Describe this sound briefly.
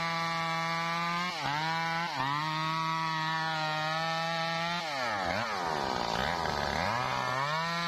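A Stihl MS 382 two-stroke chainsaw cutting into a mahogany trunk at high speed. Its engine note dips and recovers many times.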